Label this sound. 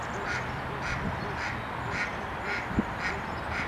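duck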